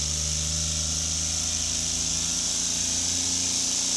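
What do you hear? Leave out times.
LEGO pneumatic engine running on compressed air: a steady hiss of air with a rattling mechanical whir that grows gradually louder as it picks up speed.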